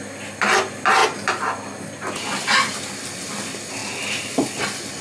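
Metal spoon scraping and stirring eggs in a non-stick frying pan: about six short scrapes a second or so apart, over a faint steady sizzle of the cooking eggs.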